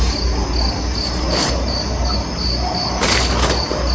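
Crickets chirping at night in a steady, even pulse of about three chirps a second, over a steady low hum. Brief rustling noises come about one and a half seconds in and again a little past three seconds.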